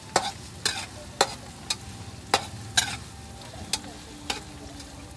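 Chopped onion and garlic sizzling in oil in a steel wok while a metal spatula stirs them, clacking against the wok about twice a second.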